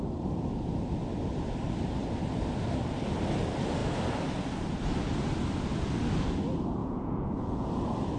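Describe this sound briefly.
Ocean surf breaking and washing up a sandy beach: a steady rush, with heavy wind noise buffeting the microphone.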